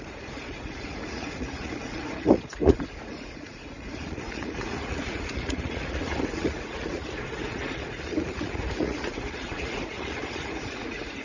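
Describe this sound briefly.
A vehicle engine running steadily.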